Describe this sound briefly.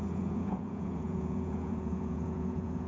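Tata Hitachi Zaxis 220LC excavator's diesel engine running steadily under working load while it digs, with a steady tone above the low drone.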